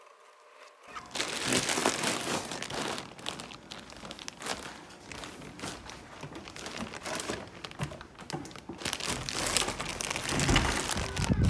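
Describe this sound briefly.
Crinkling and crumpling of something being handled.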